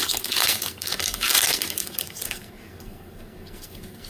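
Foil wrapper of a Pokémon TCG booster pack crinkling and tearing as it is ripped open and pulled apart by hand, in quick crackly bursts that stop about two and a half seconds in.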